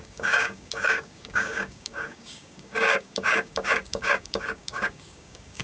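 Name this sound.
scratch-off ticket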